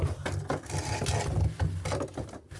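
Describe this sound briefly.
Close handling noise at the microphone.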